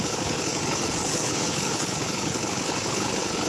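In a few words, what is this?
dirt bike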